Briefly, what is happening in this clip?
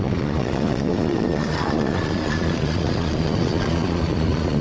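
Military jet engines running on a flightline as aircraft taxi: a steady roar with several high whines that slowly fall in pitch.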